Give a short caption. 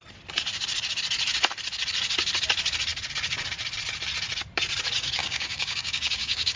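A hand-held abrasive pad rubbed back and forth over bare cast aluminium brackets, a steady scratchy scrubbing that scuffs the metal before spray painting.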